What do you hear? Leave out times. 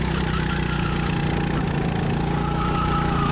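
Bizkart racing kart's engine running hard at speed, its pitch rising and falling with throttle through the corners.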